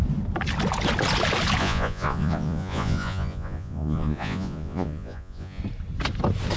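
Wind rumbling on the microphone over water around a drifting jet ski, with irregular bursts of splashing and rustling as a small snapper is pulled out of the water.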